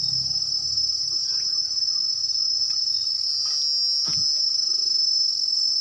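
Insects keeping up a steady, high-pitched drone, with a couple of faint clicks about four seconds in.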